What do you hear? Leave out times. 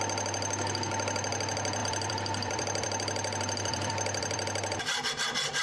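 Small metal lathe running steadily, its motor humming while a cutting tool bores the protrusions off a spinning aluminium grinder guard.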